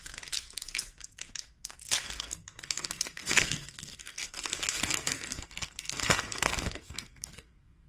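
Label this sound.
card pack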